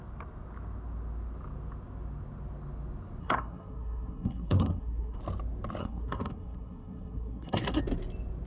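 Clicks and knocks of a car being refuelled: the fuel filler door opened by hand, then the gas pump nozzle handled at the pump, with a heavier knock about halfway through and a cluster of clicks near the end, over a low steady hum.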